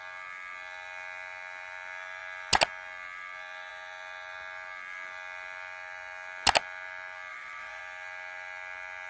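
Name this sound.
hair clippers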